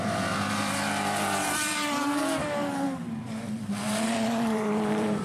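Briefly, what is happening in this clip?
Several autocross buggy engines racing on a dirt track, their pitch rising and falling over and over as they accelerate, shift and lift for corners.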